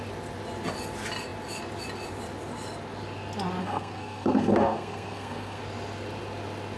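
A glass mixing bowl clinking lightly as it is handled, then set down on the countertop with a short cluster of sharp knocks about four and a half seconds in.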